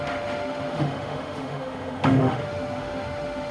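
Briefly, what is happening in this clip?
Metal lathe running at a steady speed, with a steady tone, as a cutting tool turns the centre of a spinning square metal block and peels off curled chips. A few sharp knocks sound now and then.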